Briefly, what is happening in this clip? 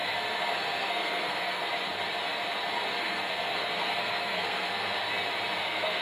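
Steady FM radio hiss from a Unitra T7010 tuner through a loudspeaker, with a faint steady whistle running through it. No station is tuned in while the FM band is being realigned.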